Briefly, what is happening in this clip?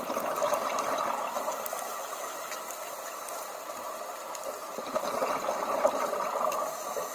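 Underwater scuba breathing through a regulator.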